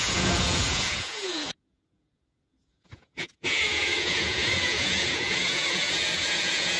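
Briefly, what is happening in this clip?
Angle grinder grinding the tip of a 12 mm twist drill bit.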